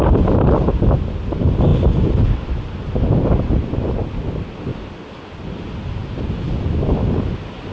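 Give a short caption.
Heavy wind gusting and buffeting a microphone, rising and falling in surges.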